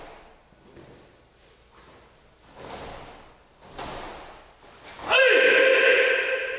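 Karate gi snapping with fast strikes and blocks of a kata, a sharp swish about once a second, then a loud kiai shout about five seconds in that trails off over about two seconds.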